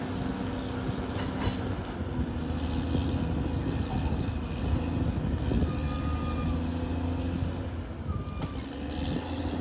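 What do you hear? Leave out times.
Caterpillar D6R XL bulldozer's diesel engine running under working load, its note swelling and easing as the dozer pushes.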